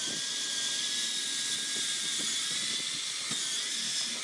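Cordless drill running flat out, boring a long bit down through a wooden board; a steady high motor whine that cuts off suddenly near the end as the trigger is released.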